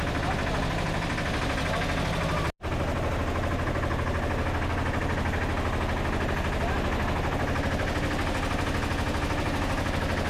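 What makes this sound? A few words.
boat engine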